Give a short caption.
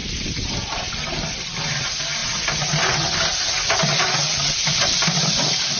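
Sliced onions frying in hot oil in a large aluminium cooking pot: a steady, loud sizzling hiss.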